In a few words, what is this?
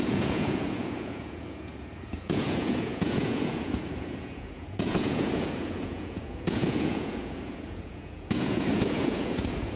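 fireworks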